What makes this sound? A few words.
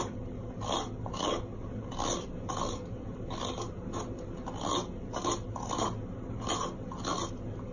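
spoon scraping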